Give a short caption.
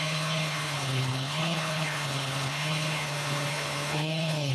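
Husqvarna 395 XP two-stroke chainsaw on an Alaskan sawmill with a 36-inch bar, running at full throttle as it rips lengthwise through a large sycamore log. Its steady pitch sags briefly a few times.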